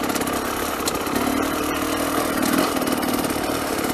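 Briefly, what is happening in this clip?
Dirt bike engine running as it is ridden over loose rock and gravel, its note rising and falling with throttle in several bursts, mixed with the clatter of the bike over the stones.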